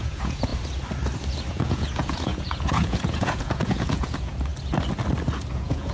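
Hoofbeats of a grey show-jumping horse cantering on arena sand: a run of irregular dull thuds, the loudest about three seconds in at a jump over a fence. The sound cuts off suddenly near the end.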